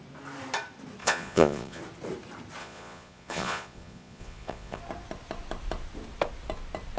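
Bricklaying work sounds: sharp knocks of brick and trowel, the loudest two close together, and a short scrape. Then a run of light, evenly spaced ticks, about four a second, over a low rumble.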